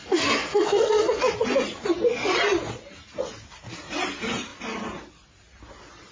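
Toddler laughing hard in a rapid run of giggles for a couple of seconds, then a few shorter, quieter giggles.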